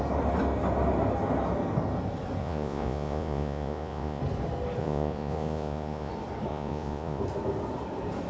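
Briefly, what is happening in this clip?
Siemens C651 MRT train running along the track, heard from inside the car: wheels and running gear rumble on the rails.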